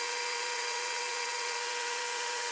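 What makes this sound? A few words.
lathe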